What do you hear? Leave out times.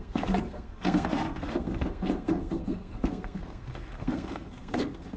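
Plastic drain pipe being worked onto a downspout and into its fittings: an uneven run of knocks, scrapes and rubs of plastic on plastic.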